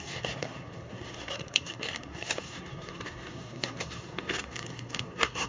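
Small craft scissors snipping through a sheet of adhesive and its paper backing: a run of irregular short snips, coming closer together near the end.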